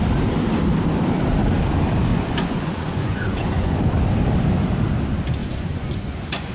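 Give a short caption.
Strong wind gusting over the microphone, a low rumble that swells and eases, with a few faint ticks standing out.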